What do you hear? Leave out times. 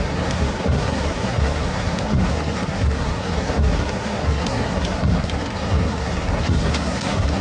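Heavy rain drumming on a car's roof and windshield, heard from inside the car.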